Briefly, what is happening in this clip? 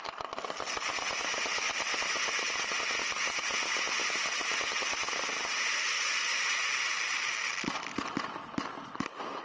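Professional display fireworks firing at close range.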